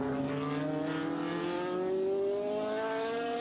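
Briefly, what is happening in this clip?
Historic sports-prototype race car engines at full throttle, several cars in turn accelerating past.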